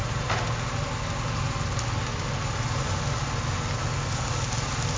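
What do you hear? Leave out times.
Eel fillets grilling on a wire grate over gas infrared burners: a steady low rumble with faint sizzling, and a few sharp clicks of steel tongs against the grate.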